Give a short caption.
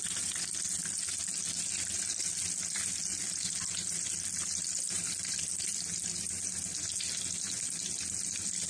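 Oil sizzling steadily around besan-battered stuffed green chillies frying in a pan, nearly done and cooked on all sides.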